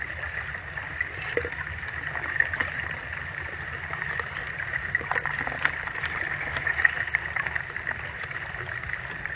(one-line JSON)
{"title": "Spree, Planterwald - Aquatic recording of the ice smelting during winter on the Spree River", "date": "2017-02-01 15:00:00", "description": "Hyrdophone Jez Riley French under some piece of ice on the Spree river, from Planterwald", "latitude": "52.47", "longitude": "13.49", "altitude": "28", "timezone": "GMT+1"}